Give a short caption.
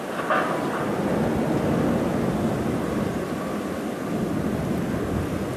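Blizzard wind blowing steadily, with several gusts buffeting the microphone as low rumbles, and a few faint clicks.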